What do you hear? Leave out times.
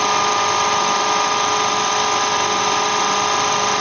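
Milling machine running, a small end mill cutting a lengthwise groove into a metal shaft: a steady, unbroken whine of the spindle and cut.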